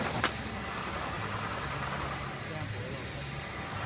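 Powder tray automatic filling and sealing machine (Seal Pack SP-3503B) and its slat conveyor running with a steady hum, with a single sharp click about half a second in.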